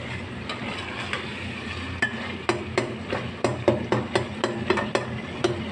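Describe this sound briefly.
Keema (minced meat) with tomatoes and spices frying in oil in an enamel pot, a steady sizzle at the bhunai stage, when the oil has begun to separate and rise.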